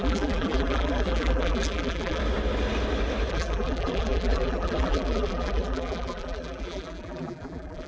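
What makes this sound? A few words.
diesel locomotive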